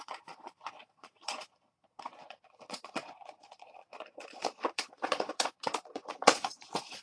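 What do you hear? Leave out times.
Handling noise close to the microphone.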